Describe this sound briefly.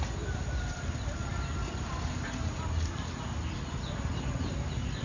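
Outdoor rural ambience: a steady low rumble on the microphone with faint scattered bird chirps.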